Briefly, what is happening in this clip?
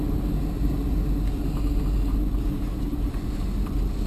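Engine and road noise of a car heard from inside the cabin as it drives slowly, steady and low-pitched.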